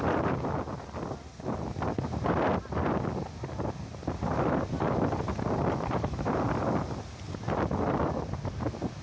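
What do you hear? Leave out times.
Wind buffeting the microphone over rough surf breaking on the shore, with indistinct people's voices in the background.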